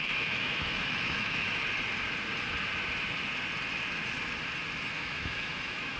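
Boeing 747's jet engines at takeoff thrust, heard from a distance: a steady rushing noise with a hiss on top that slowly fades as the airliner climbs away.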